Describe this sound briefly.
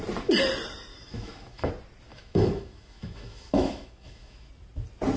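Cardboard box knocking and scraping on a hardwood floor as a cat pounces on it and tips it about.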